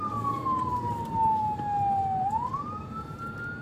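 Police car siren wailing, heard from inside a moving patrol car over engine and road noise. The tone falls slowly in pitch for about two and a half seconds, then sweeps quickly back up.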